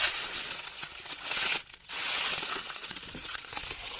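Thin plastic window-tint film crinkling and rustling as it is handled, in two stretches with a brief pause about two seconds in.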